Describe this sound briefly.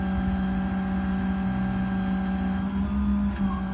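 Engine of a crane (boom) truck running at a steady speed, a constant droning hum.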